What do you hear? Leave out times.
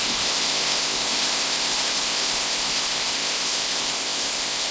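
Waterfall: a steady rush of falling water, heard as an even, bright hiss.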